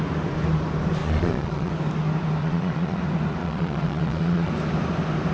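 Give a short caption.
Inside a Montreal Metro AZUR train car as it pulls out of a station: a steady low hum and rumble from the train.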